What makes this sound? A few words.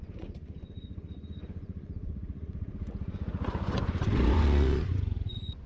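motorbike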